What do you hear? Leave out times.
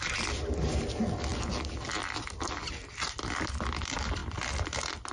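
Wooden stir stick scraping round a plastic cup while mixing thickened epoxy, the cup crinkling in gloved hands.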